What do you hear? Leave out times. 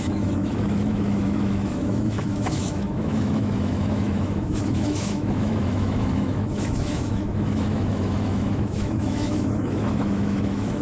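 XCMG XE215C crawler excavator's diesel engine running steadily under hydraulic load as it digs, swings and dumps gravel.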